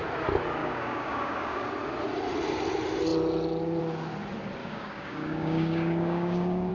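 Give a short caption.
Audi TT RS's turbocharged 2.5-litre five-cylinder engine accelerating hard on track, its note climbing through each gear and dropping at the shifts as the car goes past.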